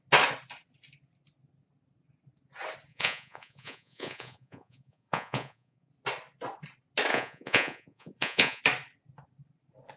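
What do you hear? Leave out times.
Metal trading-card tin and its lid being opened and handled: a quick run of sharp clicks, taps and clunks.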